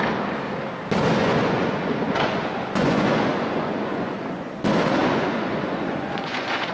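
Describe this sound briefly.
Aerial firework shells exploding.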